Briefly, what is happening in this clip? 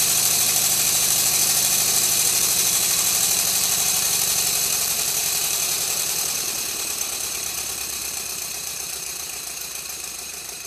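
Stuart Twin Victoria twin-cylinder horizontal model mill engine running fast and smoothly, with a rapid hiss of exhaust and a mechanical clatter.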